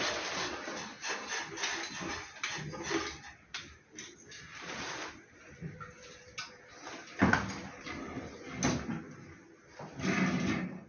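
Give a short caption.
Handling noise of a wire pull-out kitchen-trolley basket and cabinet drawer being slid and fitted.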